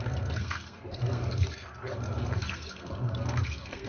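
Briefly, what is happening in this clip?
Panasonic NA-F140B6 top-load washing machine agitating in its tank-cleaning cycle, wash stage.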